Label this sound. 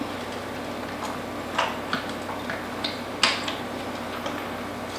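pump parts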